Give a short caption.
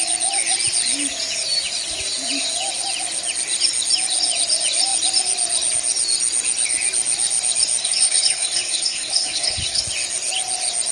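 Wetland animal chorus: a steady high-pitched insect trill with many repeating chirping and warbling calls layered over it.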